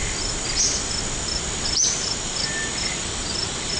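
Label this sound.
insects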